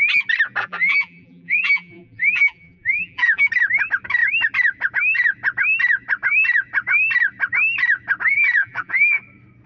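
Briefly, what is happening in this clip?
Caged teetar (grey francolin) calling.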